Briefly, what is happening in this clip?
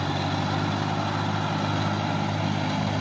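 Diesel tractor engine running steadily under load while puddling a flooded paddy field, a low droning hum with a fast, even pulse.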